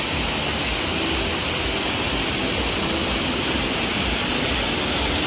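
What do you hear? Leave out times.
Waterfall pouring over a rock ledge into a shallow plunge pool.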